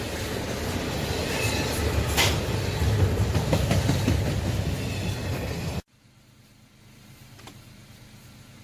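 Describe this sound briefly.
Double-stack intermodal freight train rolling past, its container cars rumbling and clattering on the rails.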